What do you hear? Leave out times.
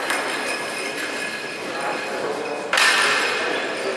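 Table tennis ball clicking off bats and the table.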